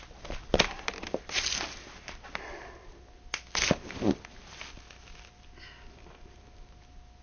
Person staggering and tripping.